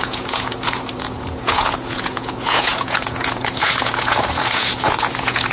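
Foil wrapper of a trading-card pack crinkling and crackling in irregular bursts as gloved hands work it open.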